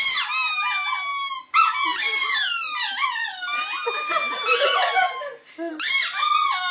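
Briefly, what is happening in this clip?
Puppy howling: a run of about eight high-pitched howls with short breaks between them, most falling in pitch, the last one the longest.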